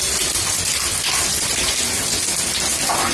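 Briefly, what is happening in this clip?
Heavy monsoon rain falling steadily.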